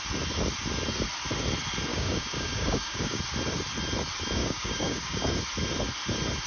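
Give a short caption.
Foppapedretti cordless stick vacuum running on its lowest power setting with a steady high motor whine.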